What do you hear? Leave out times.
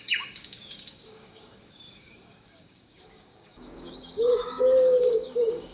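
Songbirds singing, with rapid repeated trills and chirps overlapping one another.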